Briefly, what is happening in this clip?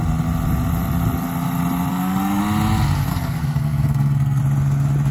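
Paratrike's propeller engine, fitted with a reduction gearbox and two carburettors, running with its propeller turning.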